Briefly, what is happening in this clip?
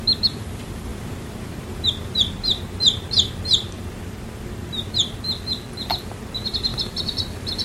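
Baby chick peeping faintly: short, high, slightly falling peeps in quick runs with pauses between them.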